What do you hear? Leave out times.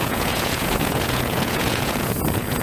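Steady wind noise on the microphone of a DJI F550 hexacopter drone in flight, with a low, wavering hum from its motors and propellers underneath.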